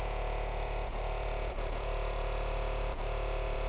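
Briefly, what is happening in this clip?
Car audio subwoofer system playing a sustained, very loud low bass tone with one door open, heavily distorted.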